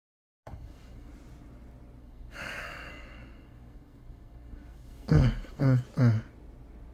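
A man breathes out long and close into the microphone about two and a half seconds in. Near the end come three short, loud vocal sounds about half a second apart, each falling in pitch.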